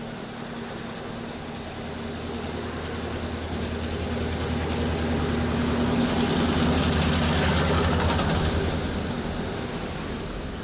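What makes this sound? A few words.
diesel locomotive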